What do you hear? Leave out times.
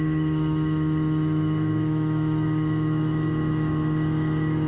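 Portable fire pump engine running at high throttle.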